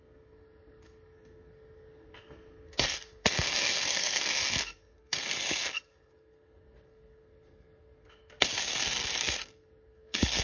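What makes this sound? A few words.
hiss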